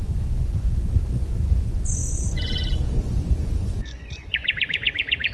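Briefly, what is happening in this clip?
Songbirds chirping, with short rising calls and several rapid trills.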